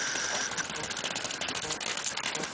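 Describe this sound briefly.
Hoofbeats of a young palomino colt running loose on soft, wet pasture.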